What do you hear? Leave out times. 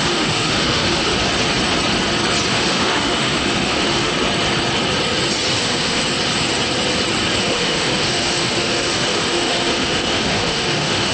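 Glass grinding and polishing machine running steadily: a constant loud machine whir with a high steady whine running through it.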